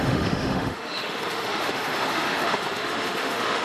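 Electric juice blender's motor running, then cutting off abruptly about a second in, leaving a steady hiss of street noise.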